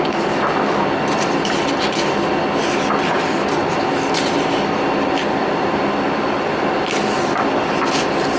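Pages of a glossy softcover photobook being turned by hand: short paper rustles and flicks, busiest about a second in and again near the end, over a steady faint hiss.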